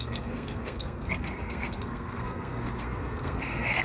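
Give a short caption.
Pit bull sniffing around on a leash, with short sniffs and its metal chain collar clinking now and then over a low background rumble.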